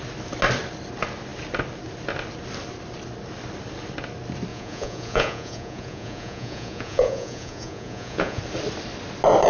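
Sparse, soft clicks and taps as marinated mushroom slices are laid by gloved hand onto a metal sheet pan from a stainless steel bowl, with the clearest tap about halfway through.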